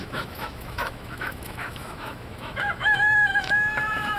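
A rooster crowing once, a long call held at one pitch for about a second and a half, beginning about three seconds in.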